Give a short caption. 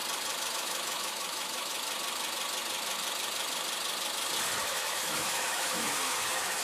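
Newly installed replacement engine of a Mitsubishi Chariot running steadily at idle.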